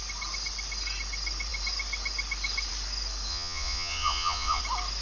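Night-time chorus of insects: a steady high-pitched trilling, over which one caller gives a rapid pulsed chirp of about eight pulses a second. The pulsed call breaks off around the middle and comes back briefly, and a few short rising chirps sound near the end.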